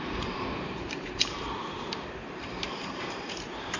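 A few light clicks as a gloved hand handles parts at the front of a motorcycle's fuel tank, over a steady low hiss.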